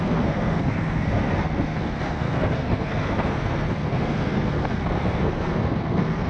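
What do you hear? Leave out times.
Husqvarna FE 350 enduro motorcycle's single-cylinder four-stroke engine running along a dirt trail, heavily buffeted by wind on the microphone.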